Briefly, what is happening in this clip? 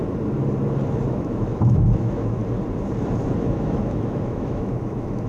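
Steady road and tyre noise of a car driving on a wet road, heard from inside the cabin.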